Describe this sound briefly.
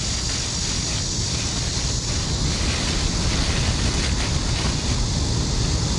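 Wind buffeting the microphone, a steady rumbling noise, under a constant high-pitched hiss.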